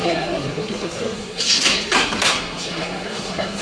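Three or four short, scratchy strokes from the Disarm violin, a violin built from a decommissioned firearm, about two seconds in, over a faint murmur in the room.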